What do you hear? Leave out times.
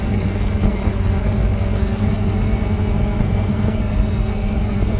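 Quadcopter drone's propellers and motors running in flight, a steady multi-toned buzz heard close up from a camera mounted on the drone.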